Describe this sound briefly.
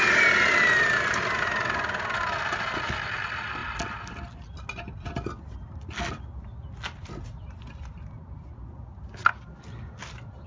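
Craftsman circular saw with a blade cutting lava rock, giving a loud gritty hiss.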